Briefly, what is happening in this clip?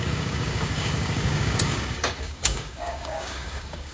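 Motor scooter engine idling.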